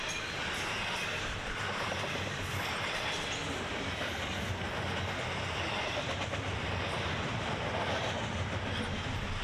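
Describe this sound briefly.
A freight train of double-stack intermodal well cars rolling past at speed, its steel wheels clacking over the rails in a steady loud rush.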